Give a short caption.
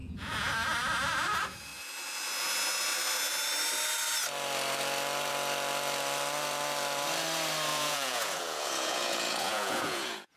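A low rumble.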